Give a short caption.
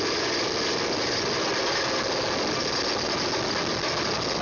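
Single-cylinder 6.5 hp Predator 212cc OHV engine of a homemade mini chopper.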